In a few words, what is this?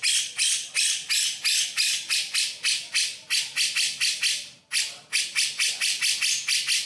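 bulbul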